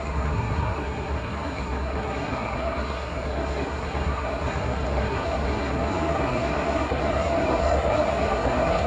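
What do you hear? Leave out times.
EMD diesel locomotives heading a coal train pass by with their engines running, a low rumble under a steady high whine, growing louder as the units draw near and go past.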